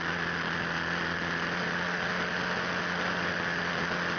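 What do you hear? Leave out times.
Sky Hawk 66cc two-stroke motorized bicycle engine running steadily while the bike is ridden.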